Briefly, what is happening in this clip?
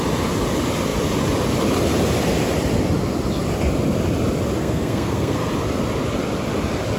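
Surf breaking and washing up a sandy beach: a steady rush of waves that swells and eases now and then.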